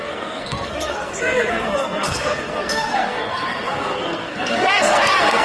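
Basketball game sounds in a gym: a ball dribbled on the hardwood court, sneakers squeaking, and crowd voices echoing in the hall. The squeaks and noise grow louder near the end.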